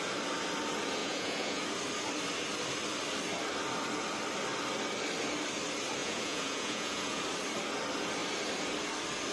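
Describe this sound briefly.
Handheld hair dryer switched on and running steadily, blowing air during a blow-dry.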